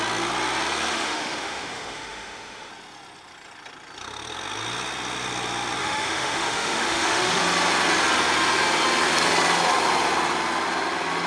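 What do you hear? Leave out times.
Kubota L5018 tractor's diesel engine running under load while pulling a rotary tiller through the soil. The engine sound swells and fades several times as the tractor comes near and moves away, and its pitch bends up and down.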